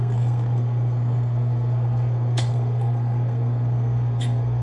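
A steady low hum throughout, with two small sharp clicks, one about halfway through and one near the end, from fingers picking at a piece of king crab shell.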